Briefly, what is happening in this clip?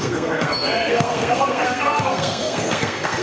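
Basketball game sounds: the ball bouncing and sneakers giving many short, high squeaks on the court floor, over steady voices of players and onlookers talking and shouting.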